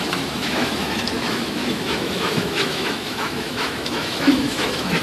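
A detection dog panting steadily as it searches, with scattered light clicks.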